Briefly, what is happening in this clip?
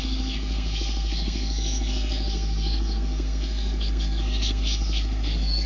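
Small birds chirping and calling around a waterhole.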